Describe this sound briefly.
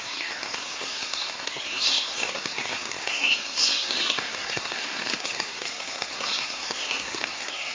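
Steady rain falling on garden foliage: an even patter throughout, with short, high-pitched sounds scattered through it.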